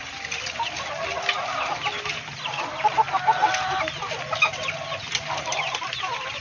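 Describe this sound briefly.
A flock of caged laying hens clucking, with occasional sharp clicks among the calls.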